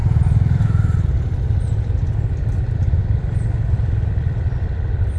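Diesel locomotive GEK 4005 running at low speed as it tows a broken-down railcar set, heard as a steady low engine throb with a fast, even pulse.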